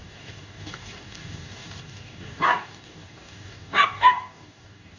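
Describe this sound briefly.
A dog barking in short, sharp barks.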